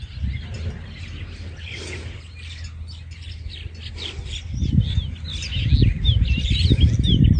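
Small birds chirping, with a run of short, quick calls in the second half, over a low, gusting rumble of wind on the microphone that grows louder toward the end.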